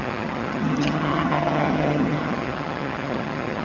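A man's voice humming a held, level "mmm" for about a second and a half, starting about a second in, with a couple of mouse clicks just before it, over a steady low background hum.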